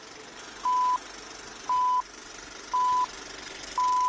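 Film-leader countdown beeps: a short, loud, steady single-pitch beep once a second, four times, over a steady background noise.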